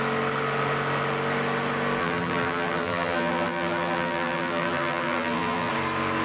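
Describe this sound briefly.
Corded electric jigsaw cutting a circular driver hole in the wooden top panel of a subwoofer box: the motor runs at a steady pitch.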